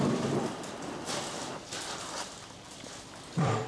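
Soft, breathy noise close to the microphone, fading over the first couple of seconds, then a short low hum near the end as a spoonful of hot leek cream sauce is tasted.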